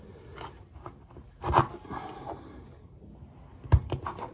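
Close handling noises: a plastic card scraping and tapping as it presses the rim of a rubber diaphragm into the groove of a carburettor piston, with small clicks throughout and two sharper knocks, about two seconds in and near the end.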